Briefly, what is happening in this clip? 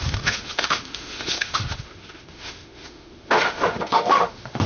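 Cardboard packing and plastic wrap being handled and pulled out of a new 3D printer's frame: scattered rustles, crinkles and light scrapes.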